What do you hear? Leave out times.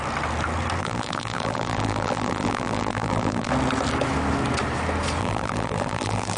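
Scattered sharp clicks and taps of plastic connectors, bulb sockets and wiring being handled and fitted behind a headlight, over a steady low background hum.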